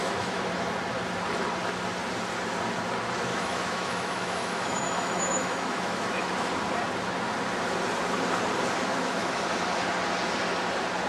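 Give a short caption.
City street traffic: a steady wash of road noise as cars and a van drive past.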